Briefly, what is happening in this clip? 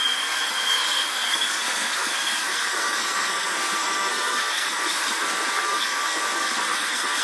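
Vacuum cleaner with a hose and nozzle running steadily with a high whine as the nozzle is pushed over carpeted car floor mats.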